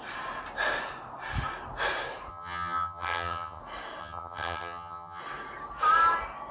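A man breathing hard and fast after an all-out workout effort, in a run of heavy breaths. About six seconds in comes a louder, voiced gasp.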